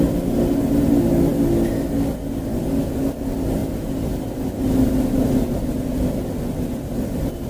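Outdoor warning siren on a town water tower sounding during a test: a low, steady tone with its overtones, swelling and easing in loudness.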